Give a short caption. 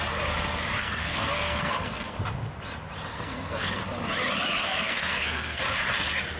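Radio-controlled monster truck driving through mud.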